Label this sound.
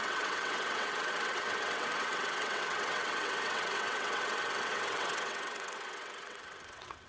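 machine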